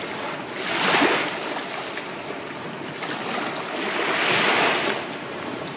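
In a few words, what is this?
sea waves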